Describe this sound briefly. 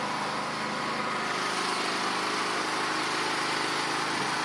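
Elitech BES 6500 EM petrol generator's single-cylinder four-stroke engine running at a steady, constant speed.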